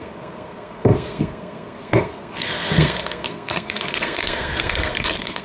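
Small hardware parts being handled on a table: two light knocks as parts are picked up and set down, then a brief plastic crinkle and a quick run of small clicks as the pieces are sorted in the hands.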